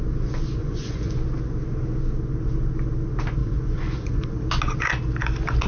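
Small clicks and taps of a lens cap and camera body being handled, with a quick run of clicks about four and a half seconds in, over a steady low hum.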